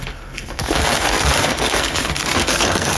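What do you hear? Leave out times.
Thin plastic wrapping crinkling and rustling as it is handled and pulled off a small boxed model locomotive, with a steady run of small crackles and rustles.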